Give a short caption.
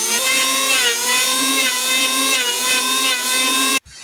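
Electric hand planer running on a teak board.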